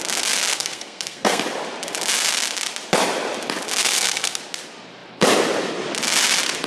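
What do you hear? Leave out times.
Consumer fireworks cake firing aerial shots one after another.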